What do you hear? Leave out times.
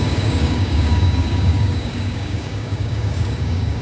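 Frecciabianca passenger train's coaches rolling along the track and away: a steady low rumble of wheels on rails.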